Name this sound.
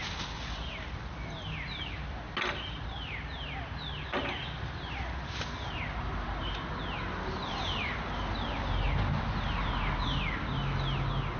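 birds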